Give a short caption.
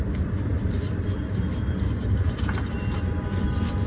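Cocoa powder being sifted through a hand sieve over a mixing bowl: a steady rustle as the sieve is shaken, with a few sharp taps now and then.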